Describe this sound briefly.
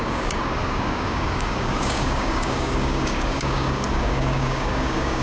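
Steady rumble of road traffic crossing the concrete bridge overhead.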